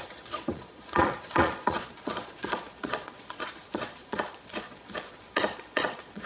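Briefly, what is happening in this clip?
Kitchen knife chopping green onions on a wooden cutting board.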